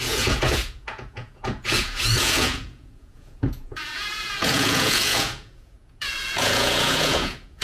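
Cordless drill driving screws: four runs of the motor of about a second each, with a short fifth burst near the end.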